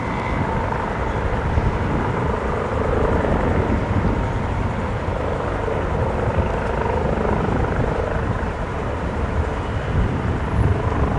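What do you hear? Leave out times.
MBB-Kawasaki BK117-A3 twin-engine helicopter hovering low over the ground, its rotor and turbines making a steady, even noise heard across the airfield.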